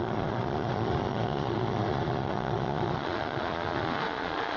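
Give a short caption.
Two drag-racing cars' engines running at the starting line.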